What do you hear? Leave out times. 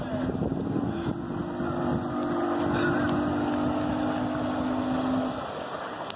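Motorboat engine running steadily across the water as the boat circles, a low steady hum.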